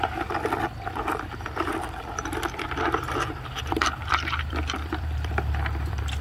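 A hand sloshing and rummaging through soapy degreaser water in a plastic bucket, with stone slices knocking and scraping against each other under the foam. A steady low hum runs underneath and grows stronger about halfway through.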